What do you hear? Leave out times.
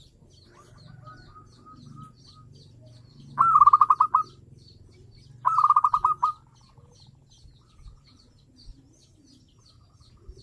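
Zebra dove (perkutut) cooing.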